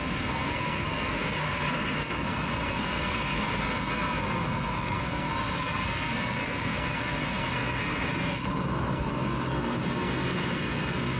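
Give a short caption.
Boeing 777F's GE90 jet engines at takeoff thrust, the noise building as the freighter rolls and lifts off, mixed with the hiss of heavy rain.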